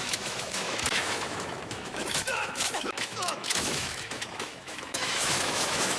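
Action-film soundtrack of a gunfight: rapid gunfire and impacts, many sharp cracks close together.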